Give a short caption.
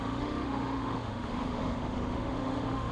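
Husqvarna dirt bike engine running at fairly steady revs on a trail ride.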